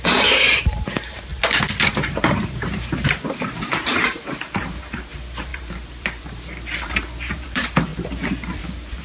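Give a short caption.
A cat's paws patter and thump on a hardwood floor as it dashes about, in scattered irregular clicks and short scuffles.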